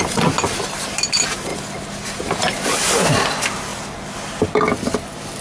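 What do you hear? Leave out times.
Metal parts of a Toyota AE86 differential (ring gear, carrier and housing) clinking and clanking as they are handled and put together by hand. Irregular knocks throughout.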